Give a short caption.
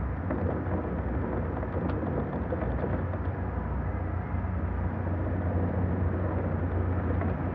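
Contact-microphone recording from the sealed windows of a World Trade Center tower the morning after Hurricane Floyd: a steady low rumble and rush with a few faint ticks. It is the sound of the skyscraper moving and straining in the storm's winds.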